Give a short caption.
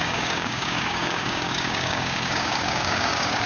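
Vintage propeller-aircraft engines idling steadily on the ground, among them the Curtiss JN-4H Jenny biplane's, its propeller turning.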